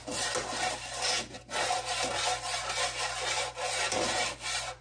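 A cooking utensil scraping around the bottom of a frying pan of hot oil as it is stirred, in short repeated strokes that stop just before the end.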